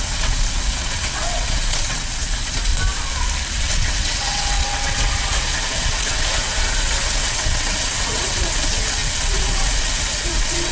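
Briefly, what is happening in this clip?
Eggplant slices and sausages sizzling on an electric hot plate: a steady hiss with scattered small crackles.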